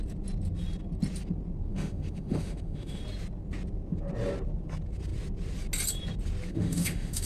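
Light scrapes and small clicks of dough being handled and rolled out with a rolling pin on a stone rolling board, over a low steady hum. The clicks come thicker and sharper from about five and a half seconds in.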